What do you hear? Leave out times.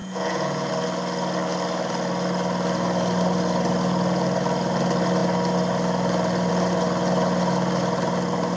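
Shop-built minimill with a TAIG microlathe headstock, its motor running with a steady hum.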